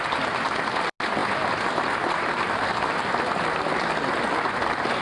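Audience applauding steadily, with a split-second break a little over half a second in.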